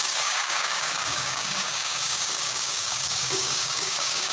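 Finely chopped onion sizzling in hot oil in a kadai, frying with whole spices. The sizzle eases a little under a second in and then holds steady.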